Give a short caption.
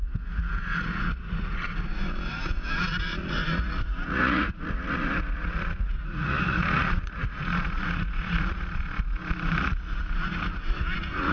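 Motocross bike engine heard from on the bike at race pace, its pitch rising and falling as the rider opens and closes the throttle and shifts gear, with wind noise and frequent knocks from the bumpy track.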